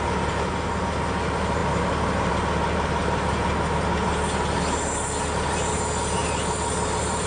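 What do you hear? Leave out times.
Albach Diamant 2000 wood chipper's 850 HP engine running steadily, with a constant whine above the engine note.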